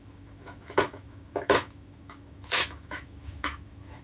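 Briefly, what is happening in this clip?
Hot Wheels blister pack being opened by hand: irregular crinkling and tearing of the plastic blister and cardboard backing card.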